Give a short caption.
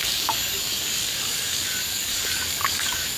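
Water running from a garden hose into a water-filled earthenware basin.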